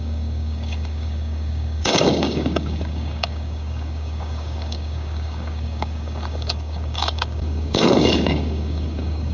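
Two 12-gauge shotgun shots about six seconds apart, each followed by a short rolling echo.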